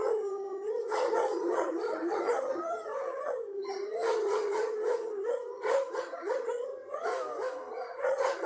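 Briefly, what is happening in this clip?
Several wolfdogs howling together in a chorus, many wavering pitches overlapping without a break.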